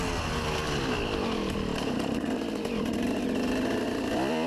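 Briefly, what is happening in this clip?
KTM SX 250 two-stroke single-cylinder motocross engine under way on a dirt track, revving up and dropping back in pitch again and again as the rider accelerates and backs off.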